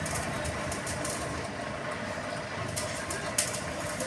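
Steady background hum and hiss, with scattered faint ticks and one sharper click about three and a half seconds in.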